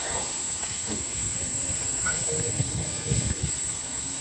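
Insects trilling steadily, a high-pitched continuous drone, with a few low muffled bumps on the microphone about halfway through.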